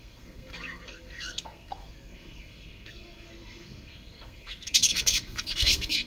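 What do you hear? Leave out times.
Pet budgerigars chirping.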